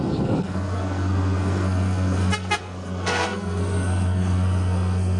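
Heavy earthmoving machinery's diesel engine running with a steady low hum, after a second of rough rumbling noise. Two short toots, well under a second apart, come about halfway through.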